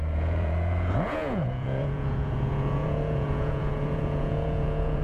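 Stock sport motorcycle engine pulling away from about 30 km/h under throttle: a low steady engine note, then a quick rise and fall in pitch about a second in, then a steady, higher engine note, with wind hiss on the rider's microphone.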